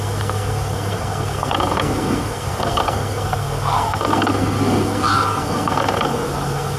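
Short bird calls from a feeding flock of wading birds, repeated about five times between one and a half and six and a half seconds in, over a steady low hum.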